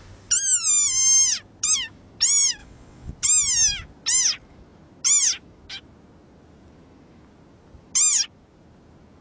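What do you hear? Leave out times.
Desert rain frog calling: a series of about nine shrill, squeaky cries, each falling in pitch, the first one long. Most come in a quick run.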